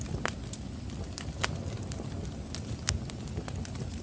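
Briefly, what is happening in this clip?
Crackling fire.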